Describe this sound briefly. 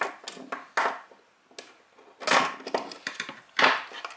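Scissors chopping through thick heavy-duty breather hose, a series of short sharp snips with knocks as the blades and cut pieces are handled on a wooden bench.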